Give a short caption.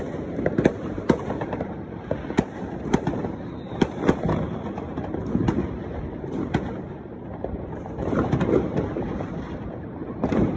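Many fireworks going off at once: a constant rumbling haze of bursts, cut through by frequent sharp bangs and crackles.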